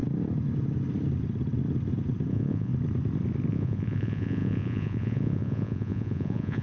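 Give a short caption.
Trail motorcycle engines running close by.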